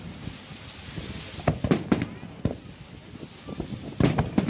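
Fireworks display: sharp bangs of shells going off, a few about two seconds in and a quick cluster of four or five near the end, over a steady hiss.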